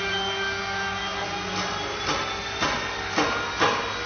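Pieces of timber knocking together as they are handled and stacked, a run of about five sharp knocks roughly half a second apart starting about two seconds in, over a steady mechanical hum.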